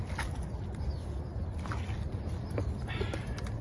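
Scattered light knocks and scuffs as a large fish is lifted by hand out of the water onto the bank, over a steady low rumble.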